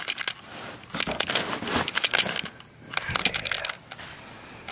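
Crinkling and crackling of cardboard and plastic sheeting being handled and moved about. It comes in a few short spells with quieter gaps between them.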